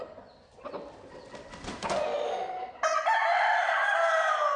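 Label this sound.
rooster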